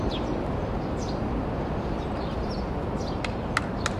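Steady outdoor noise in an open-air baseball stadium, with several short, high, falling bird chirps and a few sharp clicks close together near the end.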